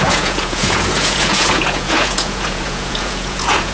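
Close-up chewing of a mouthful of hot dog and rice, irregular and soft, with a few small clicks.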